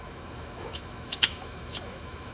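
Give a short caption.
A knife working at the head and gills of a mandarin fish on a wooden cutting board: scattered sharp clicks at irregular intervals.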